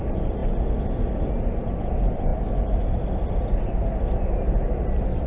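Steady low rumble of outdoor background noise with no distinct events, and a faint click at the very start.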